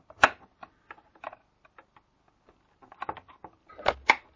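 Flat pry tool clicking and scraping against the metal lid and case of a Seagate hard drive as the lid is worked loose. Scattered light clicks, with a sharp click about half a second in and two more in quick succession near the end.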